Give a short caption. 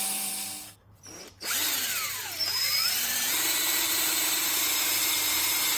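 Electric hand drill boring out a hole in a steel spindle hub.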